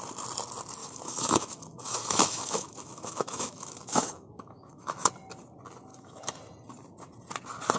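Firework packaging being torn open by hand: plastic wrap and paper crinkling, with sharp rips at irregular moments, the loudest about one, two, four and five seconds in.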